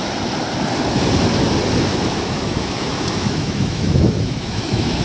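Surf washing onto a sandy beach in a steady wash of noise, with wind buffeting the microphone.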